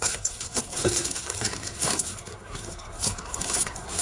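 Costume jewellery being handled and sorted: faint, irregular light clicks and handling noise as small metal and plastic pieces are picked up and set down, a few clicks a little louder about a second in and near the end.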